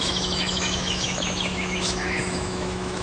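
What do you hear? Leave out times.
Several songbirds singing in short, varied phrases throughout, over a steady low hum.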